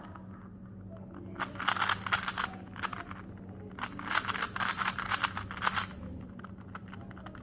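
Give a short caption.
A plastic 3x3 Rubik's Cube being turned fast by hand: quick runs of clicking and clacking as the layers snap round, in bursts with short pauses between. This is the last layer of the solve being worked.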